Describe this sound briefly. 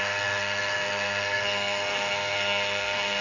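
Cordless electric hair trimmer running steadily: a continuous, even electric buzz with no change in pitch or level.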